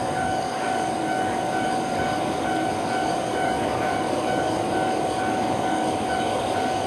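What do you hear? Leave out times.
Level crossing warning bell ringing with an even, repeating pulse as a freight train approaches.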